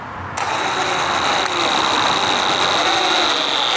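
Cordless drill motor running under load, driving a 5/8-inch hex-head lag screw into a wooden board through a Gator Grip universal socket. The steady whine starts about half a second in, grows slightly louder as the screw goes down, and cuts off at the end.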